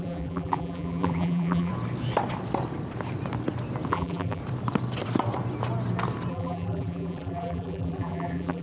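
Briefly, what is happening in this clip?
Tennis rally on a hard court: the ball struck by rackets and bouncing, a series of sharp pops at uneven spacing.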